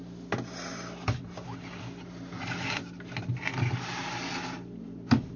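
Handling noise from a Mac Pro memory riser card tray being picked up and turned around: rubbing and scraping of plastic and metal with scattered clicks, and a sharp knock about five seconds in.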